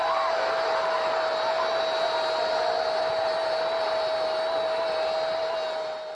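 Football stadium crowd cheering a goal, under a football commentator's single long drawn-out shout of the goal, held on one note that sags slightly before it breaks off near the end.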